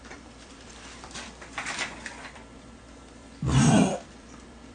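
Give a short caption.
Mostly quiet room tone with faint ticks.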